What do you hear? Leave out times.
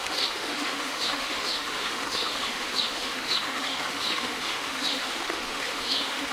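Steady rushing water from a stream or cascade.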